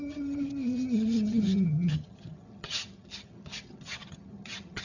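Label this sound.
knife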